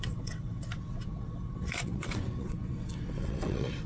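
Scissors being handled to cut open a plastic snack bag: one sharp click about halfway through, with faint small ticks and a brief rustle near the end.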